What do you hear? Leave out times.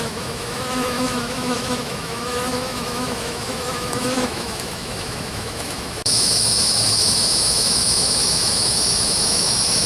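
Honeybees buzzing, a low wavering hum with a few light clicks of handling.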